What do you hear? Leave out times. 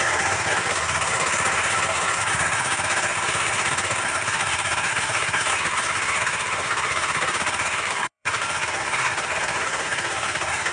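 VST Shakti 130 DI power tiller's single-cylinder diesel engine running steadily under load while its rotary tines churn the soil.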